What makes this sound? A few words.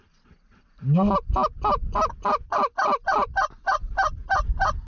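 goose call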